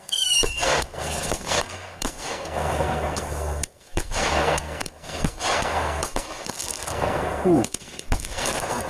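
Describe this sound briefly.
Aerial firework cake firing: a quick run of sharp bangs as shells burst overhead.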